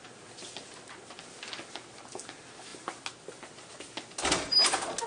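Soft footsteps and shuffling, then a louder thud and clatter about four and a half seconds in as a classroom door is pushed open.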